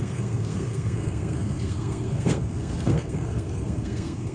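Rail bike's wheels rolling along the track with a steady low rumble, with two sharp clacks about halfway through, a little over half a second apart.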